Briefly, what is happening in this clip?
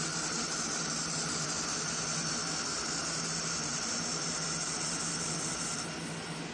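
Air-cooled 2000 W handheld fiber laser welder running a wire-fed bead on stainless steel.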